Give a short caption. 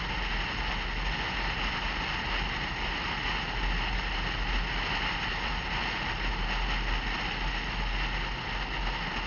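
Steady engine hum and tyre and wind noise of a car driving at road speed, heard from inside the cabin, with a constant deep rumble underneath.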